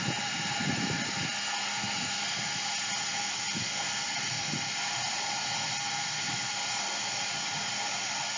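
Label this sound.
hair dryer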